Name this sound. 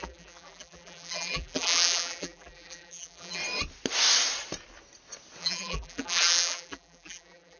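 hand pump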